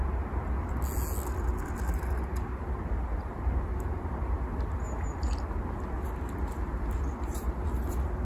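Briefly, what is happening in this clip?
Low wind rumble on the microphone, with faint scattered clicks and rustles.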